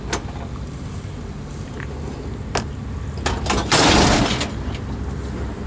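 Metal work on a tilted truck cab: a few light metal clicks, then one loud clunk with a short rushing hiss about four seconds in, over a low steady hum.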